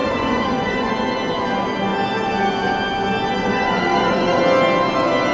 End of the mass in the Sint-Rombouts cathedral. Baptisms of children and organ, people going out of the cathedral, silence coming back.